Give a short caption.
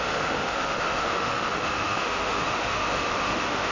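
Onboard audio of an electric RC glider in flight: a steady motor-and-propeller whine that slowly drops in pitch, over a loud, constant rush of air.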